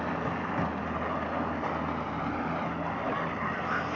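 Steady rumble of wheels rolling over asphalt, with a low hum underneath.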